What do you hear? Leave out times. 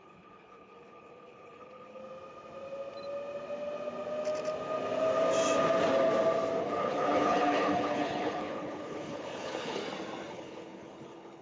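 SNCF double-deck electric train passing through the station at speed: its motor whine and running noise build as it approaches, with a tone rising in pitch.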